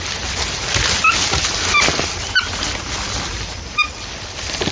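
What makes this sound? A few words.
animal calls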